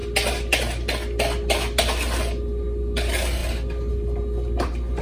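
A kitchen utensil scraping thick whisked egg yolk and sugar out of a small bowl into a larger mixing bowl. A quick run of scrapes and taps lasts about two seconds, then softer scraping.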